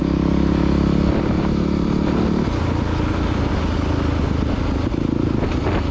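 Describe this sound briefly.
Yamaha WR250R's 250 cc single-cylinder four-stroke engine running under way.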